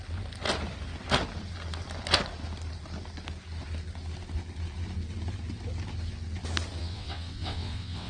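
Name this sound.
plastic sheet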